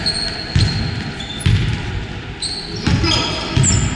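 Basketball bouncing on a gym floor, a knock roughly every second as it is dribbled, with short high sneaker squeaks on the court.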